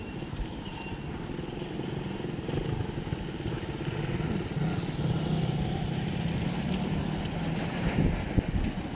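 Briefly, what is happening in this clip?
Road traffic going by: small engines of motorized tricycles and a motorcycle and a passing car, a steady low rumble that swells and fades.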